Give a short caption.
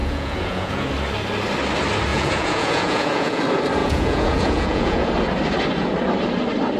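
Jet engines of an aerobatic formation passing low overhead.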